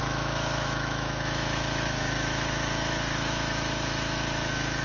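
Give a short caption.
Single-cylinder 7.75 hp Briggs & Stratton engine of a Craftsman 2700 PSI pressure washer running steadily, with water spraying from a leak at the pump's TIG-welded cast aluminium manifold: the weld repair has not held.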